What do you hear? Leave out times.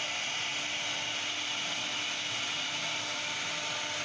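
CNC router spindle running steadily while its bit carves a 3D relief into 70 mm-thick wood, a continuous whine over the hiss of the cut.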